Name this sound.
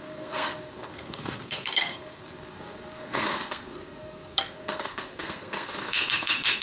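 paintbrush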